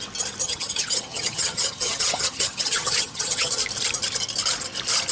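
Wire whisk beating against a glass mixing bowl in quick, steady strokes, emulsifying oil into a curry vinaigrette.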